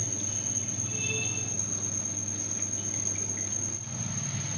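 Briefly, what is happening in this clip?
A cricket's continuous high-pitched trill, holding one steady pitch throughout, over a low steady hum.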